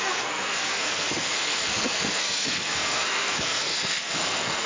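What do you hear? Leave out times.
Rotary water-bottle filling and capping machine running: a steady loud hiss and rattle with a few sharp knocks.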